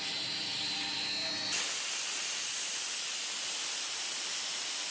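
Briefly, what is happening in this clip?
CNC gantry router spindle running with a steady high whine as a single-flute upcut bit cuts the composite nameplate sheet.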